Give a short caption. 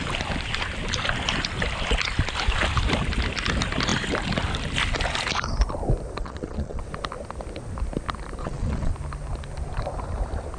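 Storm wind buffeting the microphone over heavy rain and splashing floodwater, full of crackles and splashes.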